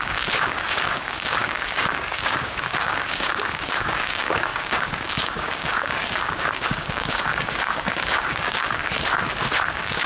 Sanssouci Park, An der Orangerie, Potsdam, Germany - Walk